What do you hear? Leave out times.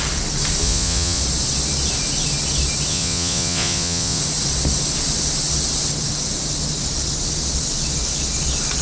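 Steady, high-pitched chorus of insects in the woods.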